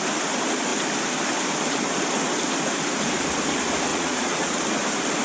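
Mountain creek water rushing over a rocky riffle: a steady, even wash of noise.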